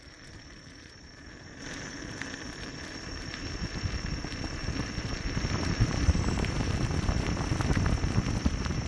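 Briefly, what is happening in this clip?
Tyre of a Gotway MSuper3 electric unicycle rolling over a dirt and gravel path, a crackling, gritty crunch mixed with wind rumbling on the microphone and a faint steady high whine.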